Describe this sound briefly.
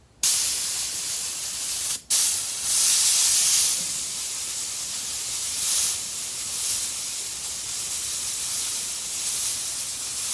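Airbrush spraying paint.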